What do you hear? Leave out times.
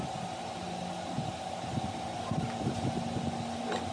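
A workshop machine runs with a steady hum.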